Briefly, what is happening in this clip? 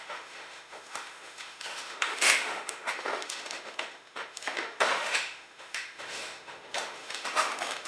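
Plastic fiber optic adapters and a clear plastic blister tray being handled on a tabletop: scattered small clicks, taps and rustles.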